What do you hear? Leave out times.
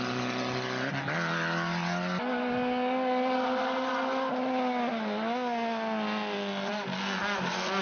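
Race-prepared cars' engines revving hard up a winding hill-climb road.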